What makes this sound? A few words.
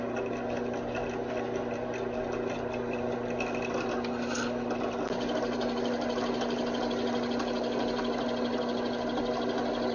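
drill press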